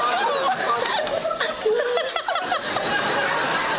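Several people laughing at once, their giggles and chuckles overlapping.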